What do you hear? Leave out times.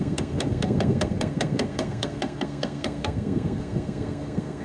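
Boat engine idling with a steady low hum.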